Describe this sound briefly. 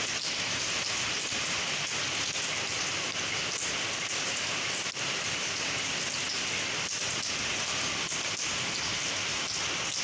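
Steady rain falling on a wet concrete yard and into a brim-full plastic water barrel, with many small drop ticks.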